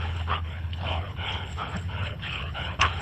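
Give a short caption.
A borzoi and a small dog play-fighting, with a dense, irregular run of short dog vocalizations and panting throughout.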